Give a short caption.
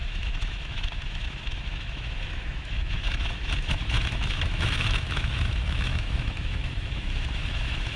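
Yamaha SR400 single-cylinder motorcycle being ridden: steady engine and road noise under wind buffeting the microphone.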